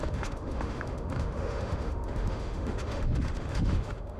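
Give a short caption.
Horse walking a trail, hooves clip-clopping.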